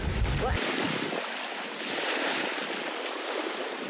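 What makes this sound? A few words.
ocean waves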